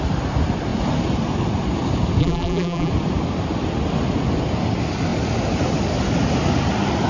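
Heavy sea surf breaking and washing up a sandy beach, a steady rush of noise, with wind on the microphone.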